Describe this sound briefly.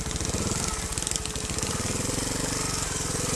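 Trials motorcycle engine running as the bike is ridden down a rough trail.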